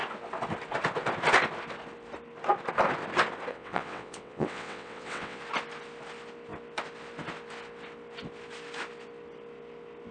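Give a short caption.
Plastic wrapping and cardboard box flaps rustling and crinkling as packed furniture is pulled out and unwrapped.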